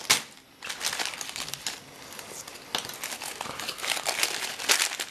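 Plastic packaging crinkling and crackling as it is handled and opened by hand, with irregular sharp crackles.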